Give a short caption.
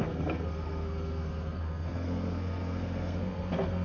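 John Deere 331G compact track loader's 91 HP Yanmar diesel running steadily while the hydraulic loader arms and bucket are worked.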